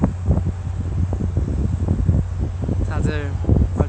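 A steady low rumble of wind on a phone microphone outdoors, with irregular soft knocks and rustles of the phone being handled. A man's voice comes in briefly about three seconds in.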